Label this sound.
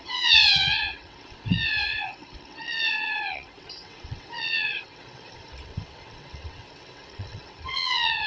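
cat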